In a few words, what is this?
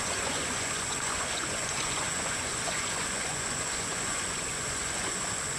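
wading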